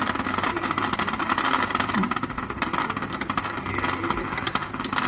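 Hexbug Nano vibrating bug toy buzzing steadily as its little motor shakes it across a plastic arena floor. The buzz comes with a dense rattle of its legs on the plastic and a few sharper clicks where it knocks against the walls or the spinning gate.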